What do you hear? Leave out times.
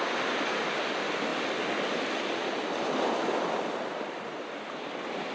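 Ocean surf breaking on a beach.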